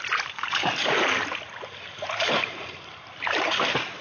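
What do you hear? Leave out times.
Bamboo cone fish traps slapped down again and again into shallow muddy water by two people.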